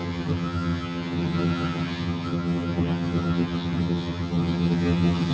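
Reversing alarm on a JCB 3DX backhoe loader, beeping about once a second over its running diesel engine. The beeps stop about three and a half seconds in, and the engine runs on under an uneven low rumble.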